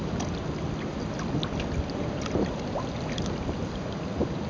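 Water lapping and trickling along the hull of a skin-on-frame kayak sailing slowly in light wind: a steady wash with scattered small drips and ticks.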